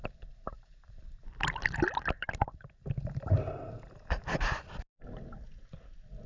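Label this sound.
water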